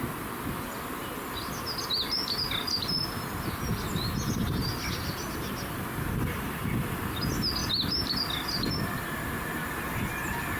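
Small birds twittering: two short bursts of rapid high chirps, about two seconds in and again about eight seconds in, over a low background rumble.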